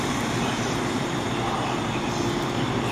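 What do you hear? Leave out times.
Train running past the trackside: a steady rumble that grows slightly louder.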